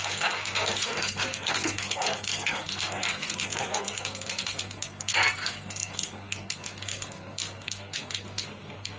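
A steel spoon scraping and clinking against a nonstick frying pan as it spreads a little warm oil around, with one sharp clink about five and a half seconds in when the spoon is set in a small metal bowl. Fewer, lighter ticks follow.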